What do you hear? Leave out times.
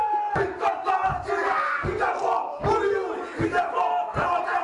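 Group of Māori men performing a haka: loud shouted chanting in unison, opening with one long held call, punctuated by repeated thumps of stamping and slapping.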